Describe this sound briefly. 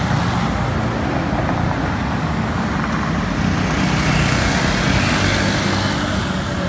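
Road traffic noise: a steady rumble of cars and other vehicles on a city boulevard.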